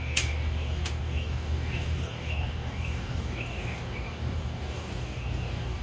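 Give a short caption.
A steady low outdoor hum.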